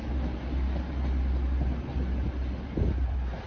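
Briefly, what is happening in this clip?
Low diesel rumble of TransPennine Express Class 185 diesel multiple units moving through the station, with wind buffeting the microphone in gusts.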